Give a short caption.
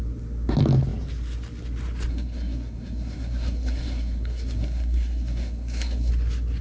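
Canvas fabric rustling with faint small clicks as bolts and washers are worked through it by hand, over a steady low hum.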